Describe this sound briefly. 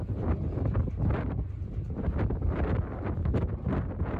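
Wind gusting across the microphone on a ferry's open outer deck, in uneven surges over a steady low rumble from the moving ferry.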